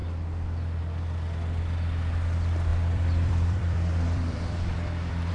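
Petrol vibratory plate compactor running steadily while tamping sand, a constant low drone.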